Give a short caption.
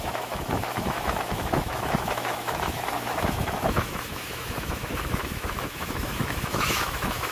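Watermelons being handled and packed into cardboard boxes, with a low, uneven rumble throughout.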